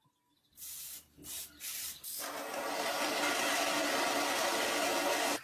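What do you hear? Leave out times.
Handheld gas torch running with a steady hiss.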